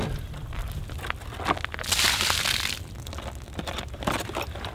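Thin plastic food container being handled, crinkling and creaking with scattered small knocks, and a short splash of rinse water tipped out of it about two seconds in.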